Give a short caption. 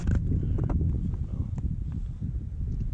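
Wind buffeting the microphone as a steady low rumble, with light rustling and a few short clicks of handling.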